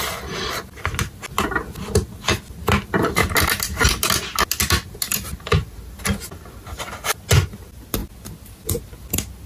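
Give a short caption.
Lego bricks and Technic beams handled and pressed together.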